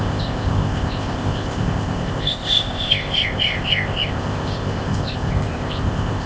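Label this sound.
animal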